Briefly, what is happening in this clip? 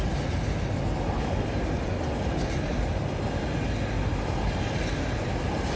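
Diesel-hauled container freight train passing at speed.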